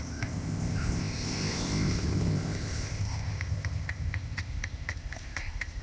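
A motorbike passing by, its engine growing louder to a peak about one and a half seconds in and then fading away. A steady run of short high chirps, about four a second, sounds at the start and again through the second half.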